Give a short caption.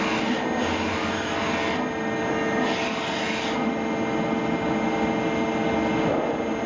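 Spinner TM CNC turn-mill lathe running a machining cycle.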